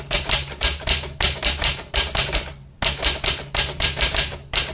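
Typing on a keyboard: quick runs of key clicks, about four or five a second, with two short pauses.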